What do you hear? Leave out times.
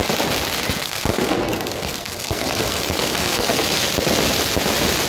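A huge barrage of firecrackers and fireworks going off together: dense, non-stop crackling and popping of rapid bangs, with spark fountains and aerial shells firing at once.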